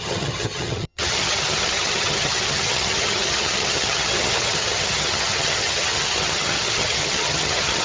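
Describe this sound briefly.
Wind buffeting the microphone over the rush of a high waterfall.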